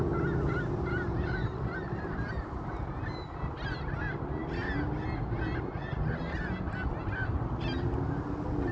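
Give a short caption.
A flock of gulls calling.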